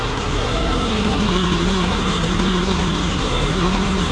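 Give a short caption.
Toro Groundsmaster 7210 zero-turn mower's diesel engine running steadily, heard from the operator's seat.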